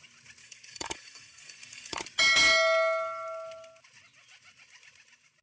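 A loud thump, two sharp knocks, then a loud metallic clang that rings on and fades away over about a second and a half.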